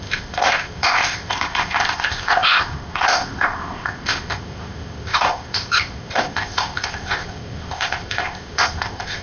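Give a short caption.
Screwdriver turning out screws from the plastic chassis of a 1985 Nikko Toyota Hi-Lux RC truck.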